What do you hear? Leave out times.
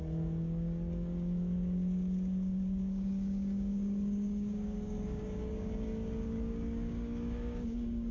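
Toyota MR2's 2ZZ-GE 1.8-litre four-cylinder engine, heard from inside the car, pulling hard on track.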